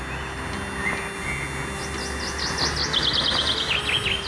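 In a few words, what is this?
bird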